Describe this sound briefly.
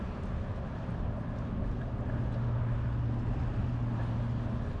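Steady wind rush on the microphone and low rumble of a bicycle rolling along a paved path.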